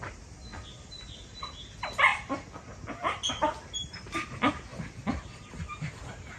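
A dog whimpering with short yelps, quiet and irregular, with a few brief high chirps.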